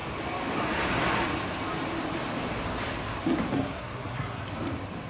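Road traffic noise, with a vehicle passing close by and swelling about half a second in.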